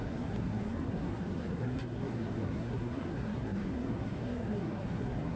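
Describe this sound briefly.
A steady low drone of running machinery, even throughout, with a couple of faint clicks.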